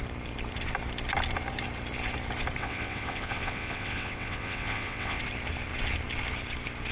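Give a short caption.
Mountain bike riding along a dirt and leaf-litter trail, heard from a camera on the moving bike: a steady low rumble of wind and tyres.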